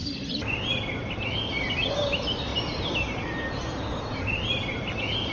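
Songbirds singing in broadleaf woodland: short phrases of clear notes repeating every second or so, over a steady low background hiss.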